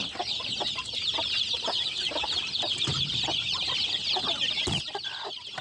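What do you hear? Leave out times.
Chickens in a coop.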